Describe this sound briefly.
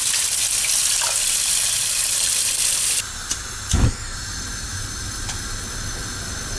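Tap water running into a stainless steel pot of whole potatoes in a kitchen sink.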